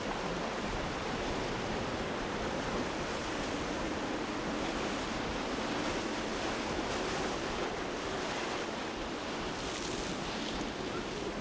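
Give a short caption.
Surf and breaking waves rushing steadily in rough water, with wind buffeting the microphone.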